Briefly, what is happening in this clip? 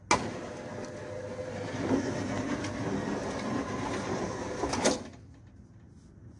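Electric roller shutter door motor running while the shutter's steel slats rattle as it rolls.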